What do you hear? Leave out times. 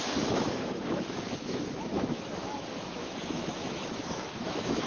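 Rough sea waves breaking and washing against a stone-block breakwater wall, with wind buffeting the microphone.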